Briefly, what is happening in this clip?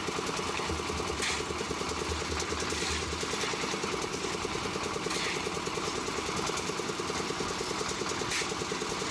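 Portable concrete mixer's engine running steadily with a fast even beat. Now and then a shovel scrapes and iron pans knock as concrete is loaded into them.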